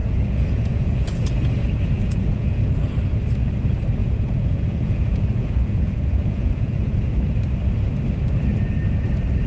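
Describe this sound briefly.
Steady low rumble of a Thalys TGV high-speed train running at speed, heard inside the passenger coach, with a few faint ticks from the coach.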